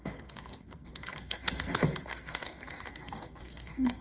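A foil Yu-Gi-Oh booster pack wrapper crinkling as it is picked up and torn open, with a rapid crackle of small sharp rustles.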